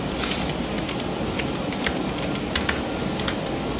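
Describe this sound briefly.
Typing on a laptop keyboard: faint, scattered key clicks at an irregular pace.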